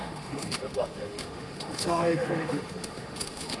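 Poker chips clicking irregularly as a player stacks a freshly won pot, with quiet voices at the table about halfway through.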